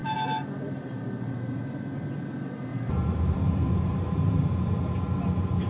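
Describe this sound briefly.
City bus engine running, heard from inside the cabin.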